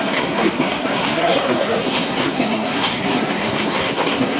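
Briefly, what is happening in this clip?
Old Hashimoto sheet-fed offset printing press running, a steady rhythmic mechanical clatter.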